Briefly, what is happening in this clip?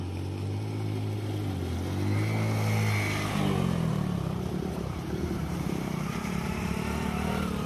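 Motor scooter engine running under load as it is ridden through a shallow stream.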